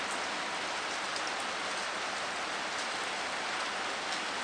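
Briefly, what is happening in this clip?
Steady rain falling on wet pavement, an even patter of drops.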